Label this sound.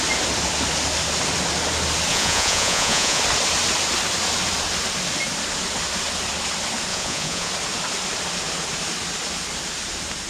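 waterfall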